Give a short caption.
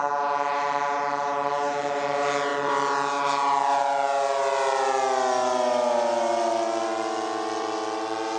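Twin internal-combustion engines of a large-scale Hangar 9 OV-10 Bronco model plane running in flight.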